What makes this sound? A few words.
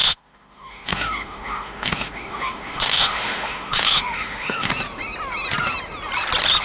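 camera shutter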